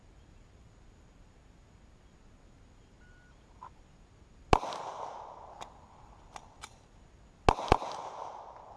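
A 9mm semi-automatic pistol fired three times with steel-cased 115-grain ammunition: one shot about four seconds in, then a quick pair about three seconds later. Each crack is followed by a rolling echo, and there are a few faint ticks between the shots.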